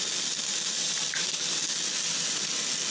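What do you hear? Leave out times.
Sausages and eggs sizzling in a frying pan.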